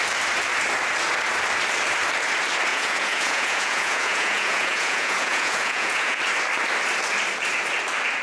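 Audience applauding steadily, a dense patter of many hands clapping that dies away near the end.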